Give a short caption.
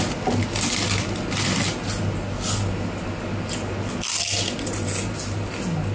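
Crisp crunching of kerupuk crackers bitten and chewed close to the microphone.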